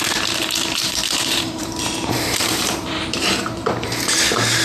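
Small clear plastic bag crinkling as it is pulled open by hand, dense crackling at first. Scattered lighter rustles and clicks follow.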